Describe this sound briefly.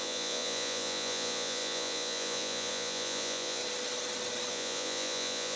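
Tool post grinder running its wheel inside a spinning 3-jaw lathe chuck, grinding the hardened steel jaws to true up their bell-mouthed grip: a steady whine over a grinding hiss.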